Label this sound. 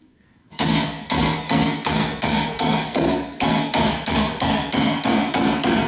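file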